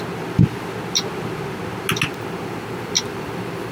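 A clock ticking faintly, about once a second, with a quick double tick near the middle. A soft low thump comes about half a second in.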